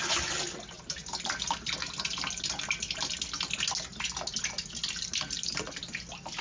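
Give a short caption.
Maytag top-load washer filling.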